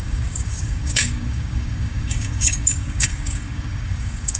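Small pieces of fire-lighting kit being handled: light clicks and clinks, one sharper click about a second in, over a low steady rumble.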